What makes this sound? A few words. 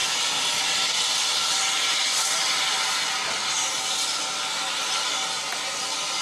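steam locomotive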